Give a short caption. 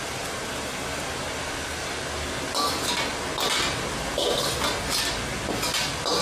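Hot wok set down with a knock.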